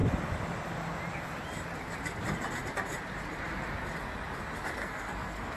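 Steady outdoor background noise, with a few faint clicks.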